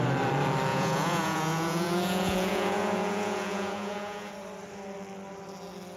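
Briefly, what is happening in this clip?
A pack of mini stock race cars on a dirt oval, several four-cylinder engines running hard and overlapping as the field passes.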